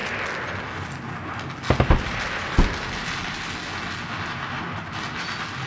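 Gunfire in combat: a quick burst of about five shots near the start, a few more shots a little before the middle, then a single sharp report, all over a steady hiss of background noise.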